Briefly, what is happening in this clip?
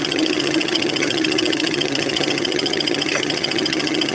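Nexus Stirling engine running steadily, a constant mechanical hum and clatter from its flywheel, crank and linkages.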